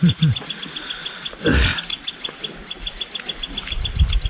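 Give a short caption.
A small animal calling outdoors.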